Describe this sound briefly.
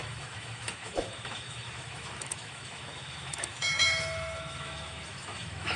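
Steady low rumble of road traffic.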